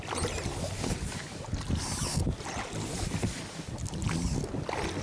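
A small boat being rowed on a river: oars dip and splash, with a few light knocks from the oars and boat. Two louder swishes come near the start and about two seconds in.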